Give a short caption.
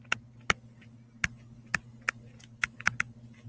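A stylus tapping and clicking on a tablet screen while handwriting.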